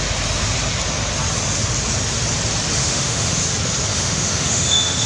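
Steady outdoor background noise: a low, even rumble under a hiss, with a brief high chirp about four and a half seconds in.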